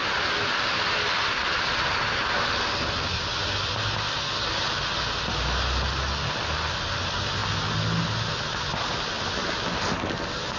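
King Bird Open Sesame ground fountain firework burning with a steady hiss and scattered small crackles, over a low rumble that comes and goes.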